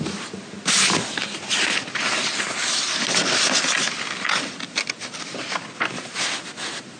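Rustling and handling noise with a few sharp clicks, starting about half a second in and dying away near the end.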